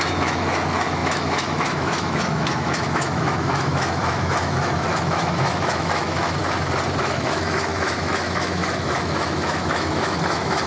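Heavy diesel engine of the earthmoving machinery running steadily, with a fast, even clatter over its low drone.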